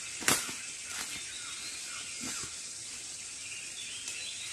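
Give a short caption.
Red junglefowl flapping its wings in sharp bursts.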